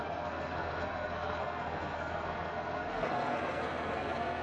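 Tourist train's engine idling steadily at the station: a constant low hum with a steady whine above it.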